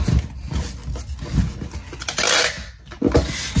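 A small cardboard shipping box being closed by hand: soft rubbing and light knocks of the flaps, with one short loud rasp a little past two seconds in.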